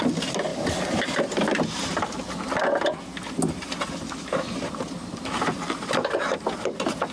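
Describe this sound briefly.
Wiring and plastic connectors rustling and clicking against a pickup truck's door panel as hands feed the wire harness into the door cavity: rapid, irregular handling noise.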